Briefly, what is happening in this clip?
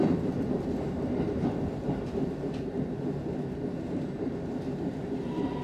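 Keikyu New 1000 series electric train with Siemens-built inverter drive, heard from the driver's cab: the traction motors whine in several tones that climb in short steps as the train gathers speed. This gives way to louder, steady rolling noise of the wheels on the rails, with some clickety-clack.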